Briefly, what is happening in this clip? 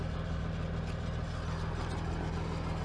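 Tractor engine idling steadily, a low even hum with no change in speed.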